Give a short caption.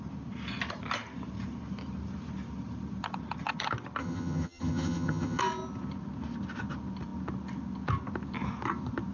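Scattered clicks and knocks of a phone being handled close to its microphone.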